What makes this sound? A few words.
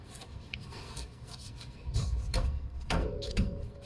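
ratchet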